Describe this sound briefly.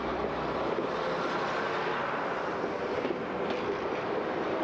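British Rail Class 101 diesel multiple unit pulling out and passing close by, its underfloor diesel engines running under power, with its wheels clicking over the rail joints.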